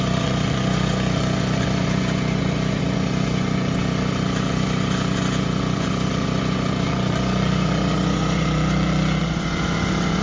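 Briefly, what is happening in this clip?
The 5 hp cast-iron L-head Briggs & Stratton single-cylinder engine on a 1979 Burns front-tine tiller is running steadily on its first run in over 30 years.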